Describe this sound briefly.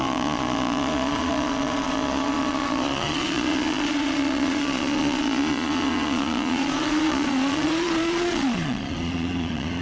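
Turbocharged Suzuki GSX-R1000 inline-four drag bike engine held at a steady high rpm before launch.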